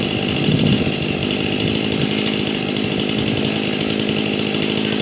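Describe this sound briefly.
Two-stroke chainsaw running at a steady, even speed on a cedar tree.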